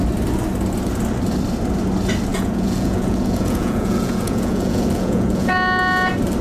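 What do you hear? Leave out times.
Regional train running along the track, heard from just behind the driver's cab: a steady rumble with a constant low engine drone.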